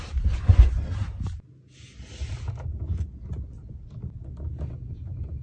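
Rustling, knocks and small clicks of cables being handled at the rear ports of a desktop PC, over a low rumble. The sound is loudest at the start, with a heavier thump just under a second in. It breaks off sharply about one and a half seconds in, then goes on quieter.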